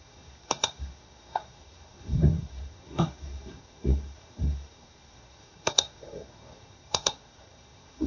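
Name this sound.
computer mouse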